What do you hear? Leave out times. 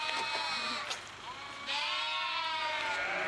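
Sheep, a ewe and her lambs, bleating back and forth: two long, high bleats.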